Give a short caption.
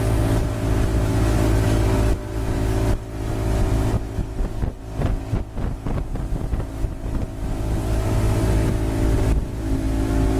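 Mercury outboard motor running steadily at towing speed, its engine note holding an even pitch.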